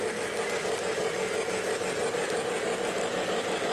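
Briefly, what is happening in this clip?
O-gauge three-rail model trains running on the layout: a steady noise of wheels on track and motors, with a constant hum.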